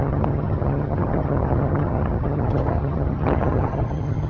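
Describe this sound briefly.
Diesel-electric freight locomotive moving slowly.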